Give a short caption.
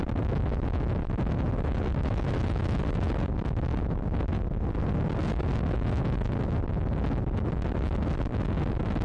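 Wind buffeting the microphone: a steady, heavy rumble with a thin hiss above it.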